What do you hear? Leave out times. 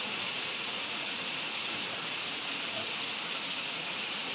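Spring water trickling and dripping down a rock face: a steady splashing patter with sharper individual drops.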